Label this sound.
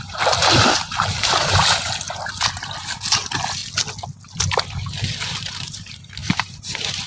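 wading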